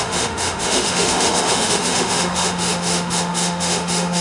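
Red-hot 4140 steel chisel tip sizzling and crackling steadily as it is quenched in a bucket of water to harden it, with a steady low hum underneath.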